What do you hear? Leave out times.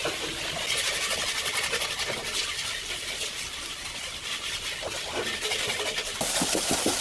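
Rubber-gloved hands scrubbing a rice cooker's stainless steel and plastic lids in a tub of soapy water: irregular rubbing strokes and water sloshing.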